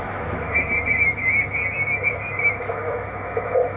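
ICOM HF transceiver's receiver audio while the main dial is tuned across the sideband band: steady band hiss, a high whistling tone from about a second in to nearly three seconds, and brief garbled fragments of off-tune signals near the end.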